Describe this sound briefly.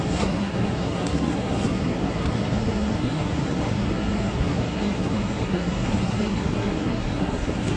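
Steady rushing of a creek's flowing water.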